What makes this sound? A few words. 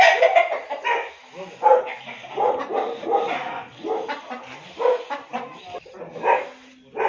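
animal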